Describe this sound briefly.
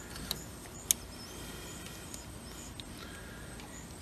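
A few light, scattered clicks of a metal pick scraping in a Holley carburetor's mixture-screw bore, digging out the old cork gasket that is leaking fuel. Under them runs a faint, steady low rumble.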